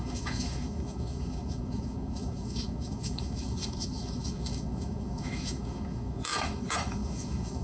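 Two sharp clinks about half a second apart, with a brief high ring, as a ceramic pestle is set down on a stone countertop; a softer clink comes near the start.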